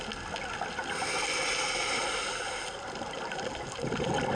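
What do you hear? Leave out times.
Scuba diver breathing through a regulator.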